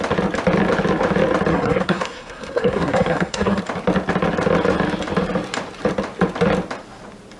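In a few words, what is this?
stick blender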